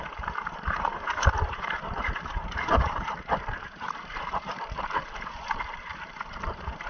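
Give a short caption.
Mountain bike riding over rough ground: a steady rolling noise with frequent knocks, rattles and low thumps from the bumps.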